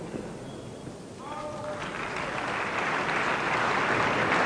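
Tennis crowd applauding: the clapping starts about one and a half seconds in and swells, getting louder toward the end.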